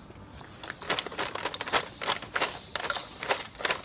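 Potato chips being crunched while chewing: sharp, irregular crunches a few times a second, starting about a second in.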